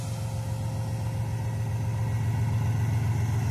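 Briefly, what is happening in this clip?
GE ES43BBi diesel-electric locomotive.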